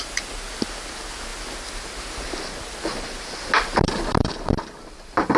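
A mallet knocking on a Honda 9.9 hp outboard powerhead, about six sharp blows in quick succession in the last two seconds after a few faint clicks. It is driving a slotted screwdriver into the seam to split the powerhead apart.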